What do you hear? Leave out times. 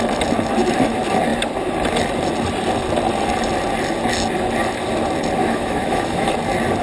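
Steady scraping rumble of a snow sled's runners sliding over packed snow, mixed with wind on a helmet-mounted camera.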